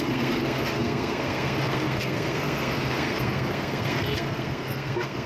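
A steady low mechanical hum over a broad noise, with a few light clicks and knocks scattered through.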